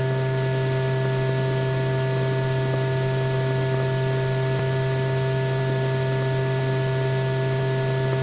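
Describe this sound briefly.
Steady low electrical hum with several fainter higher tones above it and a light hiss, unchanging throughout: the background hum of an old film soundtrack, with no other sound.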